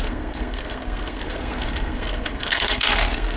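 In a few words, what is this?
plastic bag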